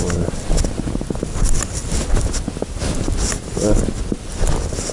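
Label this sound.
voice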